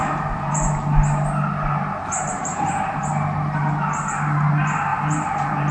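Small birds chirping: a quick run of short, very high notes that each drop in pitch, several a second, over a faint low hum.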